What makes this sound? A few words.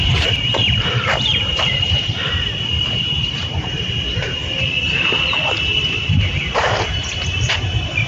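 insect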